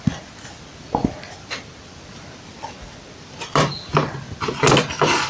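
Hands squeezing and kneading a soft glue slime mixed with artificial snow, giving small sticky clicks and squishes. A few scattered ones at first, then many in quick succession near the end.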